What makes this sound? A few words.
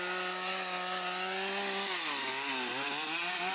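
chainsaw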